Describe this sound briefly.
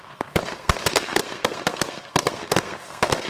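A long homemade string of about 10,000 firecrackers going off in a rapid, continuous stream of bangs.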